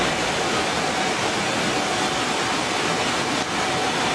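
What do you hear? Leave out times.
Loud, steady machinery noise of a plastic-flake recycling and colour-sorting line running.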